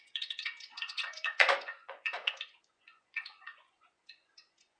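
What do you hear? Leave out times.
Indian fry bread dough frying in hot oil in a cast-iron skillet.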